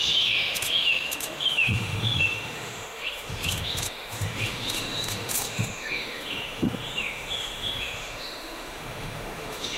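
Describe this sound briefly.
Many small birds chirping and twittering together in busy spells, with quieter gaps between, over a soft outdoor background.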